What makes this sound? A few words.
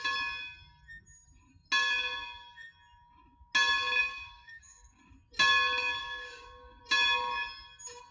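church bell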